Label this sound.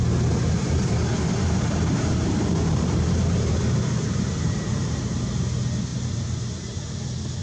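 engine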